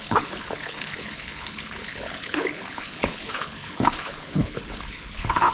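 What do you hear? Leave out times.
Footsteps on a rusty steel footbridge.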